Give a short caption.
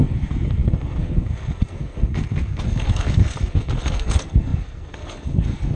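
Wind buffeting the microphone of a mountain bike's on-board camera while descending a dirt trail, over the rumble of the tyres on the dirt.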